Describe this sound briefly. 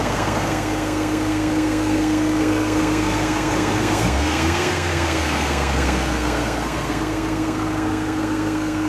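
1993 Toyota pickup's 22RE four-cylinder fuel-injected engine idling steadily.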